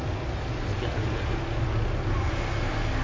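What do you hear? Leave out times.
Steady low rumble of background noise, with nothing standing out above it.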